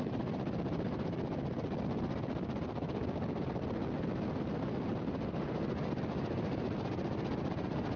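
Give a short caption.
Steady road and wind noise from a car driving at speed through a road tunnel, the tyre and air rush echoing off the tunnel walls.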